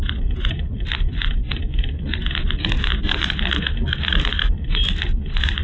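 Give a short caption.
Car driving on a rough road, heard from inside the cabin through a dashcam microphone: a steady low rumble of the tyres and engine with frequent crackling and rattling clicks, thickest in a few stretches.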